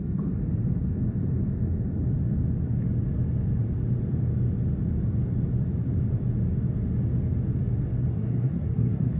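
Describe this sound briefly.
Cabin noise of an Embraer 145 taking off: a loud, steady, deep rumble from its rear-mounted Rolls-Royce AE3007 turbofans at takeoff power as it rolls down the runway, lifts off and climbs.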